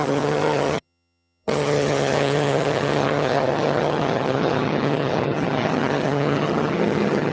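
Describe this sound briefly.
A field of IMCA Modified dirt-track race cars running at racing speed, their V8 engines droning continuously with pitches that rise and fall as the cars go through the turns and down the straights.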